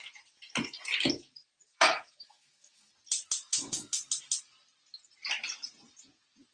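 Hands patting together in a quick run of about eight claps, knocking flour off after dredging the meat, amid a few scattered short knocks and rustles.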